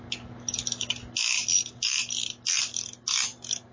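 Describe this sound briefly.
Quarter-inch drive ratchet clicking as it tightens an old-style band piston ring compressor around a piston's rings.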